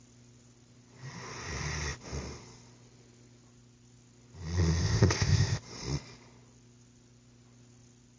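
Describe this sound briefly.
A sleeping dog snoring.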